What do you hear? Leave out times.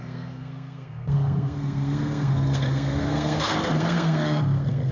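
Mitsubishi Galant VR4 rally car's turbocharged four-cylinder engine driven hard, revving up and dropping in pitch at each gear change.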